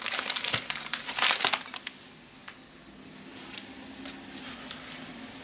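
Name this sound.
candy bag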